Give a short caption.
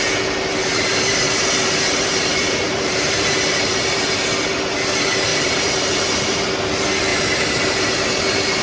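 Lifting mechanism of a vacuum homogenizing mixer running as it lowers the lid and homogenizer head onto the mixing vessel: a steady mechanical hum with a high whine.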